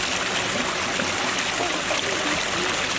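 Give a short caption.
Running water flowing steadily, a continuous rushing hiss.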